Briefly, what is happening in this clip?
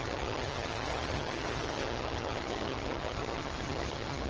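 Sea surf washing onto a beach.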